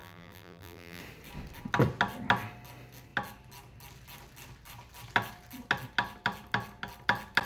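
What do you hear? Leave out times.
Open-end wrench clinking on a Brembo brake caliper's bolt as it is tightened in quick short strokes.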